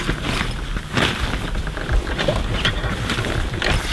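Tent fabric and bedding rustling, with scattered light knocks as gear is handled inside a tent; one sharper knock about a second in.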